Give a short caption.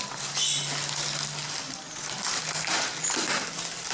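Plastic sheeting, paper and torn cardboard packaging crinkling and rustling as a wire bird-shipping cage is handled and unwrapped, with many short clicks and rattles.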